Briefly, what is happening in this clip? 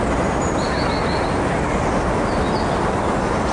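Garden birds calling.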